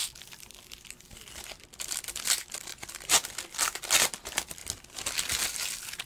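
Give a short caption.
Foil trading-card pack wrappers crinkling and tearing as packs are ripped open and handled, in repeated bursts of sharp crackle with short pauses between.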